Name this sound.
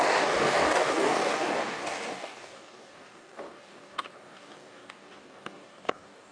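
swimming dogs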